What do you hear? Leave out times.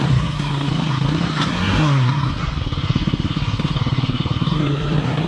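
Enduro dirt bike engine being ridden, its revs rising and falling with the throttle.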